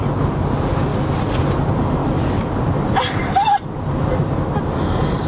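Steady road and engine noise inside a moving car's cabin, with a short vocal exclamation about three seconds in.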